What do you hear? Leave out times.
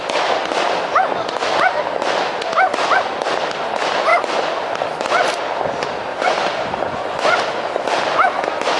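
Fireworks display: shells bursting with dense, continuous crackling and popping.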